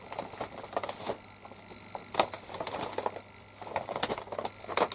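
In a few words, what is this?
rustling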